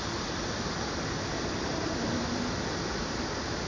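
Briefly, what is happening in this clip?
Steady outdoor city ambience: an even, unbroken rushing noise with no distinct events.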